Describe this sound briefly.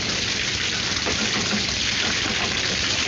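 Water hissing and spraying under pressure from a broken water pipe, a steady hiss throughout.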